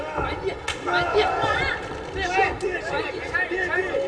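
Voices talking and calling out over the fight, with one sharp smack about a second in, the sound of a strike landing in a kickboxing bout.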